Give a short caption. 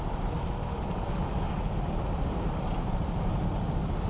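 Go-kart running, heard through a camera mounted on the kart: a loud, steady low noise that keeps the same pitch throughout.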